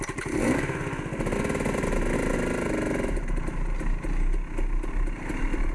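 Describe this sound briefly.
Dirt bike engine running under way on a rough woodland trail, its pitch rising and falling a couple of times with the throttle.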